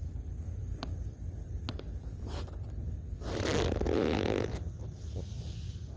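A brief rustling scuffle lasting about a second, a little past halfway, over a faint low hum, with a few faint clicks earlier on.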